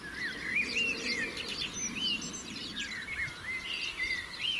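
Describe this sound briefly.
Small birds chirping and singing in a hedgerow.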